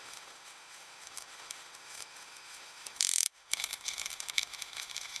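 Hard plastic chainsaw housing parts being handled on a workbench: scattered clicks and rattles over a low hiss. There is a short loud noise about three seconds in and another near the end.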